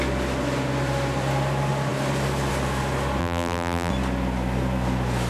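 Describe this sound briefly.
Diesel engine of heavy farm machinery running steadily under load, its pitch drifting a little.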